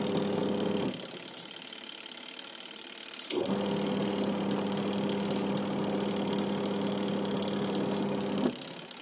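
Wash motor of a Sharp twin-tub washing machine turning the pulsator with a steady hum, which stops after about a second and a half, starts again about two seconds later in the opposite direction, and runs for about five seconds before stopping again. This run, pause and reverse is the wash section's normal agitation cycle, showing it now works.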